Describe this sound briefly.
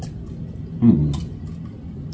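Soft wet mouth clicks and lip smacks from a man's mouth, scattered a few times.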